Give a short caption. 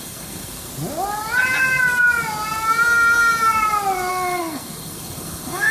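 Two cats caterwauling at each other.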